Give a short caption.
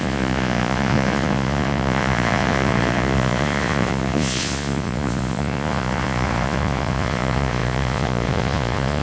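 Diesel engine of a loaded Mercedes-Benz SK tipper truck running steadily as it pulls away, with road traffic passing.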